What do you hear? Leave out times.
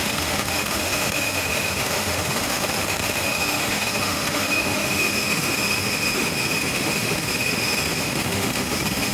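Helicopter in cruise flight heard from inside the cabin: a loud, steady rush of engine and rotor noise with a high, steady whine on top.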